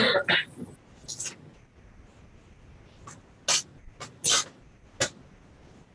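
A person coughing, a loud double cough right at the start, followed by several short, scattered high-pitched noises.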